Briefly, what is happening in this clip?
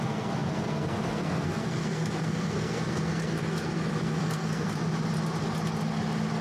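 John Deere S670i combine harvester running steadily: a constant engine hum under a wash of machine noise.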